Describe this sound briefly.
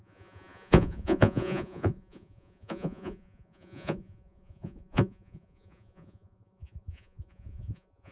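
Wooden drawers and panels of a truck-bed camper being pulled out and pushed shut.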